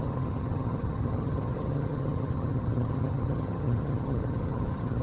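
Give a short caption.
Cirrus SR20's single piston engine and propeller droning steadily in flight, a deep hum with several steady tones over it.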